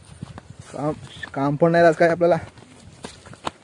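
A man talking for about two seconds in the middle. Before and after the talk come sharp, irregular footstep clicks as he walks a grassy trail.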